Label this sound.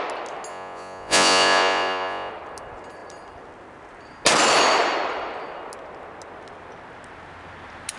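revolver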